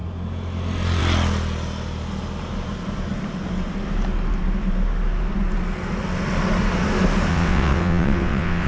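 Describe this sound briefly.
Road traffic passing close by.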